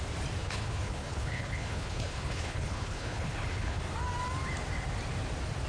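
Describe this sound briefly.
Outdoor ambience: a steady low rumble.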